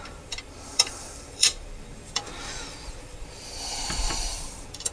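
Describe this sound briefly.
Light metal clicks and taps as small parts are handled and a lathe headstock guard is set in place.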